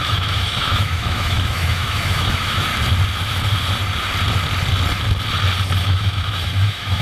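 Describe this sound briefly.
Jet ski engine and jet pump running hard at speed, with the hiss of water spray alongside.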